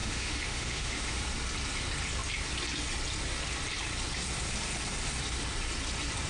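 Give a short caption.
Bathroom sink faucet running faintly and steadily, the water splashing over a kabuki makeup brush held in the stream and into the basin to soak the brush.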